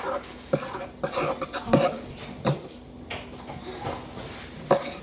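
Spatula knocking and scraping against a stainless steel mixing bowl as slime is stirred: a string of sharp knocks, about one every half second to second.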